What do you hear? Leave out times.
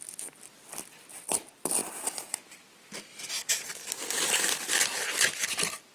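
Styrofoam packing and its cardboard box being handled.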